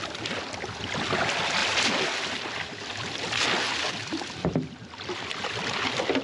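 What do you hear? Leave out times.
Water splashing and streaming off a collapsible mud crab pot as it is hauled up out of the water over the side of a small boat, coming in several louder surges.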